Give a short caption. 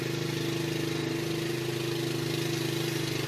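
Riding lawn mower engine running steadily, growing gradually louder as the mower drives closer.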